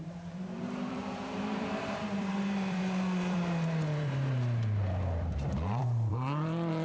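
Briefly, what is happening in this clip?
Rally cars at speed on a gravel forest stage, one after another, their engines revving hard up and down through the gears. Each pitch climb is cut short by a gear change or a lift off the throttle, and the cars drop sharply in pitch as they go past.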